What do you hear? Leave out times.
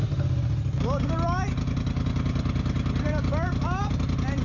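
Polaris RZR turbo side-by-side engine revving up and down in repeated short surges as it crawls over boulders.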